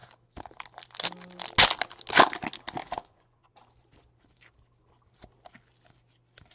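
Baseball trading cards being handled and flipped through: a burst of rustling, crinkling and flicking for about three seconds, then a few faint flicks and taps.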